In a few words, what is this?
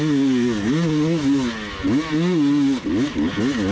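motorcycle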